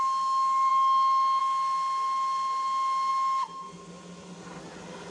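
Whistle of a Darjeeling Himalayan Railway B-class steam locomotive, No. 806, giving one long, shrill, steady blast. It cuts off with a slight drop in pitch about three and a half seconds in, leaving a softer hiss of escaping steam.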